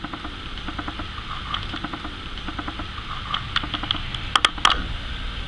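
Light, irregular clicking and rustling of polystyrene packing peanuts and bubble wrap being handled in a cardboard box, over a steady hiss. Two sharp clicks come close together a little after four seconds in.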